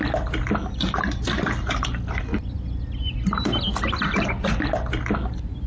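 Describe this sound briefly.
Wet miniature concrete mix pouring and squelching as it slides out and lands, in dense runs of small clicks and splats broken by short pauses, over a steady low hum.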